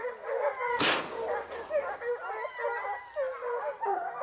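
A pack of scent hounds baying and yelping together, many overlapping rising and falling cries: hounds giving tongue on a wild boar they have put up. About a second in, a single sharp bang cuts across the cry.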